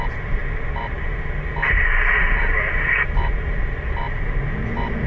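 Emergency-services scanner radio between transmissions: a burst of static hiss about one and a half seconds in, lasting about a second and a half, with faint short beeps at intervals and a low hum that comes in near the end, over a low rumble.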